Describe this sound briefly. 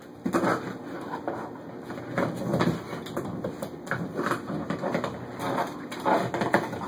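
Hard plastic Kong Wobbler treat toy knocking, rolling and scraping on a tile floor as a puppy noses and mouths it, with claws clicking on the tile.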